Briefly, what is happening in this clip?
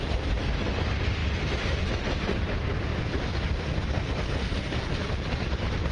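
Mixed freight train of autoracks and boxcars rolling past at speed: a steady rumble of steel wheels on rail, with faint clicks of the wheels over the rail joints.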